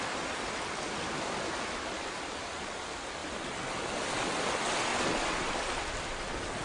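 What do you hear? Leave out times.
Ocean waves breaking and washing up a shore.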